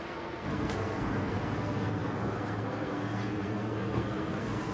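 A steady low motor hum that grows louder about half a second in and then holds even.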